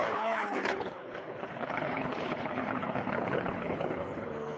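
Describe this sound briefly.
McLaren's twin-turbocharged V8 accelerating hard.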